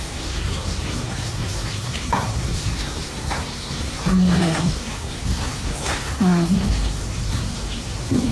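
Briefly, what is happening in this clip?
A faint steady hiss with a few short, soft vocal sounds scattered through, each falling in pitch.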